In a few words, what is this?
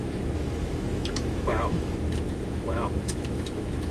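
room hum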